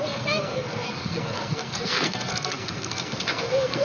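Feet scuffing and scraping through loose sand as a small playground merry-go-round is pushed round, with a run of gritty scrapes about two seconds in, under faint voices.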